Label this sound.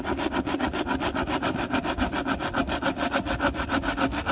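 hacksaw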